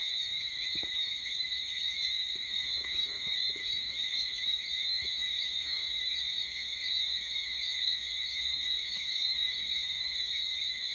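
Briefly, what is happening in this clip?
A steady chorus of calling insects: an unbroken, high-pitched ringing at several pitches at once.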